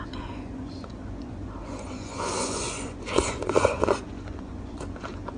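A bite into a juicy pineapple spear, a cluster of wet crackling snaps about three seconds in, followed by faint chewing.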